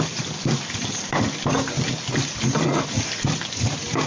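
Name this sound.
mortar and pestle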